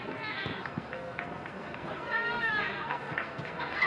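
Futsal players shouting calls to each other during play: two long drawn-out calls, the first about half a second in and the second around two and a half seconds in, over the patter of running footsteps and a few sharp knocks of the ball being kicked.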